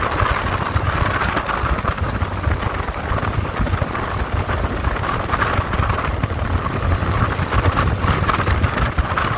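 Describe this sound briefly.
Motorcycle being ridden: engine running at a fairly steady pace, mixed with wind and road noise.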